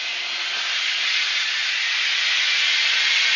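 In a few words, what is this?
air-driven gyro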